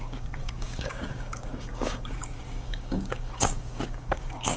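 Close-up chewing of crunchy Cheetos: irregular crisp crunches and mouth sounds, with a faint steady hum underneath.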